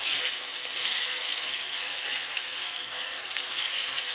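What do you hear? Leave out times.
Chopped onions, tomatoes and green chillies with ginger-garlic paste sizzling in hot oil in a kadai.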